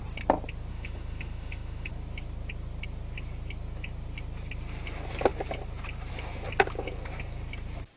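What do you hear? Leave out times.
Car driving, heard inside the cabin: a steady low rumble of engine and road noise.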